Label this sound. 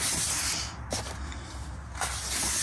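book pages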